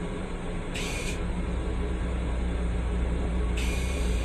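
Steady low hum and rumble of an M7 electric railcar, heard inside its small restroom. A brief high hiss comes about a second in, and another starts near the end.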